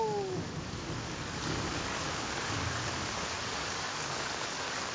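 Heavy rain pouring down steadily, with a low rumble of thunder rolling and dying away in the first few seconds.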